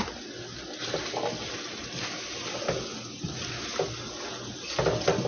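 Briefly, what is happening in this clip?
Chicken drumsticks sizzling in a pot with a steady hiss, while a spoon knocks and scrapes against the pot as chopped peppers are tipped in and stirred.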